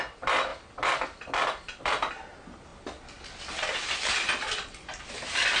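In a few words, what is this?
loom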